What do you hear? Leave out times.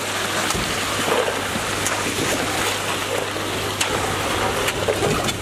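Wet concrete sloshing and scraping as it is spread with hoes during a slab pour, over a steady hum from the concrete pump's engine. Occasional sharp clinks of metal tools come through.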